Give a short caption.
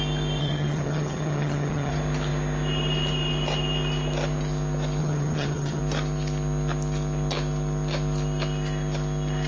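A steady electrical hum, with faint chewing and mouth clicks from eating rice and chicken by hand. A few brief high chirps come and go.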